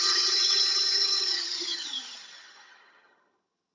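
Brushless motors of a QAV250 miniquad running with a steady whine, then spinning down as the throttle is cut: the whine falls in pitch and fades out about three and a half seconds in.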